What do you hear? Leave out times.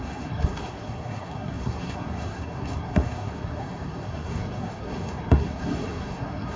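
A plastic spatula mixes thick mashed sweet potato salad in a glass bowl, with a steady soft scraping and squishing and sharp clacks where the spatula strikes the glass.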